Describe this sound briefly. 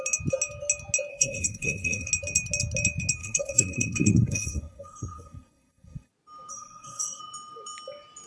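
Bells on grazing sheep clinking irregularly at a few different pitches.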